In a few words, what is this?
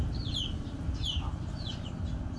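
chick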